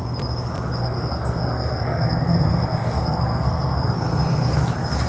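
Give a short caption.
A faint, steady high-pitched insect trill over a low room hum.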